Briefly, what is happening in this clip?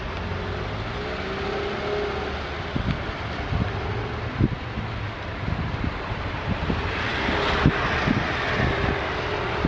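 Outdoor urban background of road traffic with wind on the microphone, overlaid by a run of sharp clicks and knocks through the first two-thirds.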